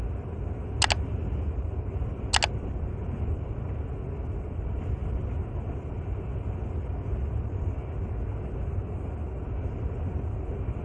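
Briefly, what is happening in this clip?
Passenger train running, heard from inside the carriage as a steady low rumble.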